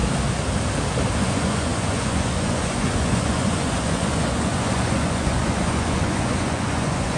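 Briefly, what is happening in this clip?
Swollen, muddy floodwater rushing down a rain-filled drainage creek and tumbling over riprap rocks: a steady, even rush of water.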